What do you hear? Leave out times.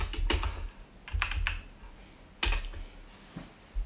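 Typing on a computer keyboard.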